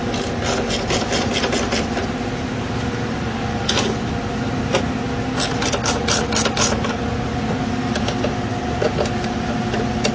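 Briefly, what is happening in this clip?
Small ratcheting wrench clicking in quick runs as it is worked back and forth on a bolt, over a steady background hum.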